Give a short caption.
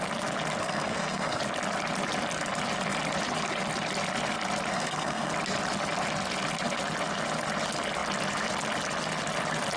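A pot of mutton curry simmering on low heat: a steady bubbling hiss.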